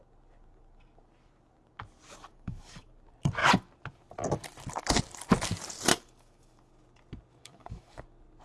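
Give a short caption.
Packaging of a box of trading cards being torn and crinkled by hand in bursts.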